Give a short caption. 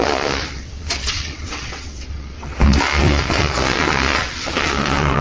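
Hands scooping gritty bonsai soil mix from a plastic tub and dropping it into a bonsai pot: a few bouts of scraping and grainy rustling.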